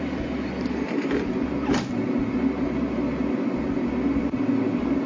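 Kei truck's engine running, heard inside the cab as a steady drone with cabin noise, and a single sharp click about two seconds in.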